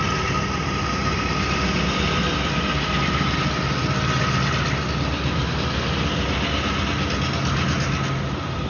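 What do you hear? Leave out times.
Multiple-unit CC 202 diesel-electric locomotives hauling a loaded coal train, their engines running under load with a deep rumble and a steady high whine.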